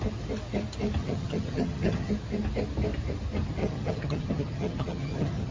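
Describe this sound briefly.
Narrow-gauge steam train rolling past and drawing away: a quick, even run of clicks and knocks from the carriages' running gear over a low rumble, with a little steam hiss.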